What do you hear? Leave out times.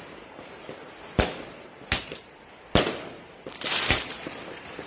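Aerial fireworks going off.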